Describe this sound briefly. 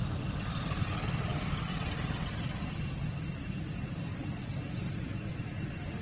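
Steady low outdoor rumble with thin, faint high-pitched steady tones above it; no distinct events.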